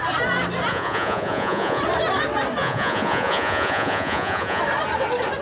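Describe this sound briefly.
Many people laughing at once, overlapping chuckles and snickers that go on steadily, with a murmur of voices under them.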